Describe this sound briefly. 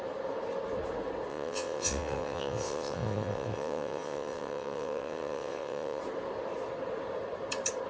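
Antenna rotator motor running steadily with a hum as it turns the satellite Yagi antenna back to its park position after the pass.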